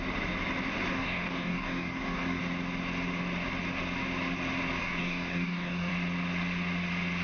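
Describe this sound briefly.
Single-engine Cessna's piston engine and propeller running, with wind rush on the wing-mounted camera.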